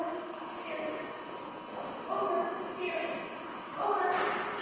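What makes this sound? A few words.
human voice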